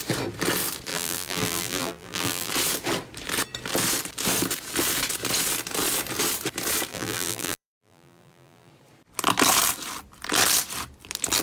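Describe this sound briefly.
Slime being kneaded and squeezed by hand.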